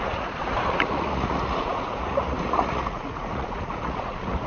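Small waves washing up onto a sandy shore: a steady, faint hiss of lapping water.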